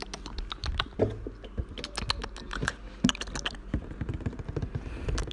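Quick, irregular taps and clicks of a new MacBook Air and its packaging being handled during an ASMR-style unboxing.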